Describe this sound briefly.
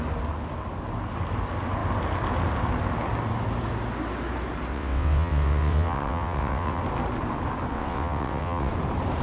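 Steady car and street traffic noise with a low rumble that comes and goes.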